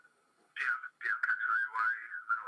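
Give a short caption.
Speech from a radio interview played back through a computer speaker, sounding thin and narrow-band.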